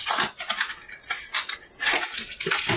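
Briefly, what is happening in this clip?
Packaging of a pair of hacksaw blades being handled and opened.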